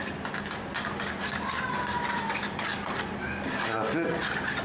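Metal spoon stirring a thin egg-and-milk mixture in a small metal pan, with quick light clicks and scrapes of the spoon against the pan's bottom and sides.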